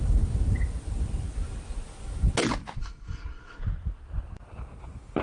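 A single rifle shot from a 45-70 Government rifle fitted with a muzzle brake, one sharp crack about two and a half seconds in.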